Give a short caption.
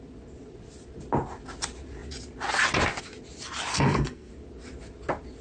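Paper pages of a paperback book being turned by hand.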